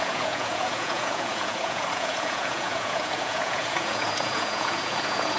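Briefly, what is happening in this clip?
Steady rush of running water.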